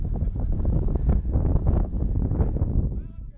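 Wind buffeting an action camera's microphone as a rope jumper swings through the air on the rope: a loud, gusty rush that dies down near the end. A brief shout is heard near the end.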